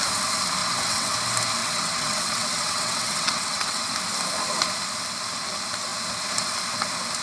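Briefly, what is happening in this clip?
Spring-onion stalks, potato and shrimp sizzling steadily in a frying pan.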